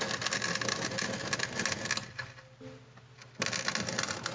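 Steel drywall taping knife scraping across wet cement, a gritty rasp: one pass of about two seconds, then a shorter one near the end.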